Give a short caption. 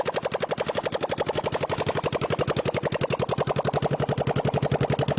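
Honda CB450 air-cooled parallel-twin engine running with no exhaust pipes fitted: a loud, rapid popping straight from the open exhaust ports.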